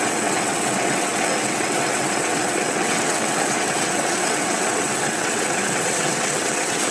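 Double-layer cast stretch film machine running in production: a steady mechanical hum and whir with a constant high whine over it.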